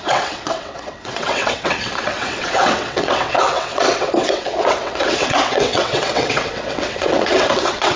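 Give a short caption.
Hands unpacking a Beyblade toy: irregular clicks, clatter and rustling of plastic packaging and parts.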